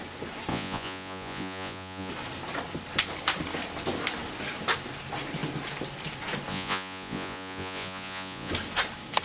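Irregular light clicks and knocks over a faint steady hum: footsteps on a hard floor and handling noise from a handheld camera as a person walks a corridor, with a few sharper knocks about two and a half, four and a half, six and a half and eight and a half seconds in.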